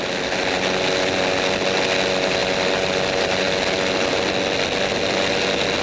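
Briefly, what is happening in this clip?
Rotax 912 engine and pusher propeller of an ultralight amphibious trike powering up.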